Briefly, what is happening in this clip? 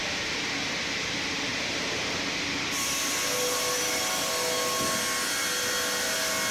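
StrojCAD D9 double-bladed circular sawmill running, with a steady whine from the saw head and dust extraction under loud hissing machine noise.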